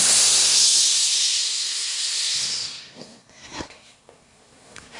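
Air-ride suspension on a 1939 Hudson truck dumping its airbags to lower the truck: a loud hiss of escaping air that starts abruptly and fades out over about three and a half seconds, followed by a couple of light knocks.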